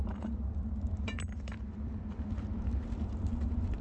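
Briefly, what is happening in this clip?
Small stones and rock chips clinking and knocking as a gloved hand pulls loose fill out of a packed crevice between boulders, a handful of sharp separate clinks over a steady low rumble.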